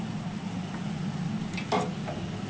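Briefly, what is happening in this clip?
Ground coconut, green chilli and cumin paste sizzling in hot oil in a nonstick wok, with scattered clicks and pops.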